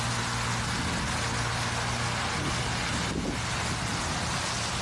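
Steady motor-like noise with a low, even hum, of the kind that road traffic or a running engine makes.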